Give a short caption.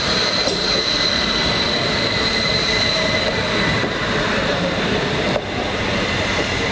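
Two coupled electric multiple units, a Class 322 and a Class 333, passing slowly close by on the overhead-wired line, with a continuous wheel-and-rail rumble. A steady high-pitched squeal runs over the top, and lower tones slide down in pitch early on and rise again later.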